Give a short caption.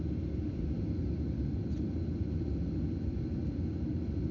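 Steady low rumble of a jet airliner's engines and airframe heard inside the cabin while the plane taxis.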